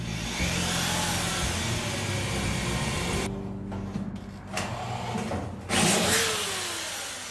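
Corded electric drill boring through the sheet-steel bed of a 1976 Chevy C10 with a regular twist bit, the bit struggling to cut. The motor runs in bursts with brief stops, and after a louder burst near the end it spins down with a falling whine.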